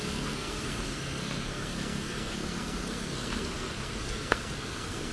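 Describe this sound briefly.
Street traffic noise: a motor vehicle's engine humming steadily, slowly easing off.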